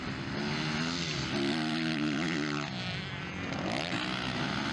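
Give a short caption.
Motocross dirt-bike engines racing on a track, the pitch rising and falling as riders work the throttle through corners and over jumps.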